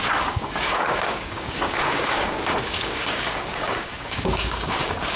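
Large flip-chart paper sheet rustling as it is lifted and turned over on its easel, in a run of small irregular crinkles.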